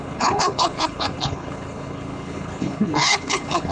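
Small motorbike engine running steadily as the bike rides along. Over it come two clusters of short, high-pitched voice sounds, the first about half a second in and the second around three seconds in.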